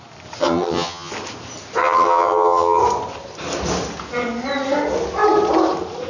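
A dog whining and vocalizing in three drawn-out bouts that glide up and down in pitch, the middle one the loudest. Close handling clicks come in between.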